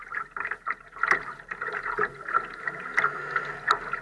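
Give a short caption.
Water lapping and splashing against the hull of a Laser sailing dinghy under way: a steady wash with many small, irregular splashes.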